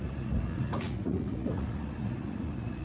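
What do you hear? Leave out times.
Hydraulic pipe-bursting machine at work, with a steady low engine-and-pump hum. Over it come a few sharp metallic clanks.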